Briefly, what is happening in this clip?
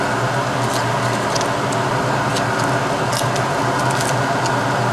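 Scattered light clicks and taps as broccoli florets are set onto ceramic plates, over a steady fan-like background hum.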